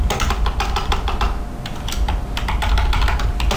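Typing on a computer keyboard: an irregular run of quick key clicks as text is deleted and retyped.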